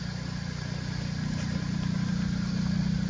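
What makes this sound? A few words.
hum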